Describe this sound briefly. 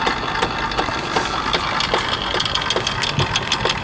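Märklin 4122/11 vertical live-steam toy engine running: a fast clatter of ticks from its cylinder and running gear over a steady steam hiss.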